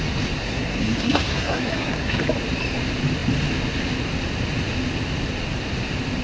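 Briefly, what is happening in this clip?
Steady, muffled underwater noise of the pool water as heard with the microphone submerged.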